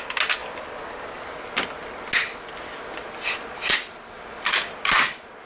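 M1 Garand's wooden stock and steel barreled action knocking and clicking together as the action is fitted back into the stock: an uneven series of sharp knocks and clicks, the loudest one late on.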